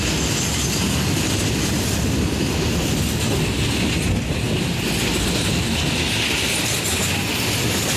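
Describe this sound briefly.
Freight train of flat wagons passing close by: a steady rumble and clatter of steel wheels on the rails, with some wheel squeal.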